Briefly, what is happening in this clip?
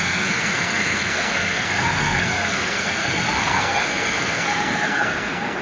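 People's voices talking over a steady hiss and a high whine that wavers in pitch.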